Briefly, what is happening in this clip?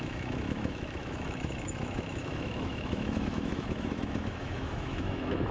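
Dirt bike engine on a rocky trail.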